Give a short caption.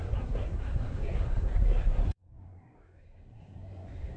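Outdoor car-show ambience: a steady low engine-like rumble with faint, distant voices.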